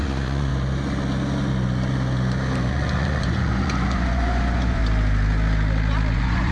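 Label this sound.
van engine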